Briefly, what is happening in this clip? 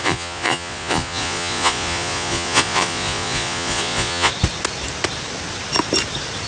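Small hatchet chopping into a dry, weathered log as its top is hewn flat.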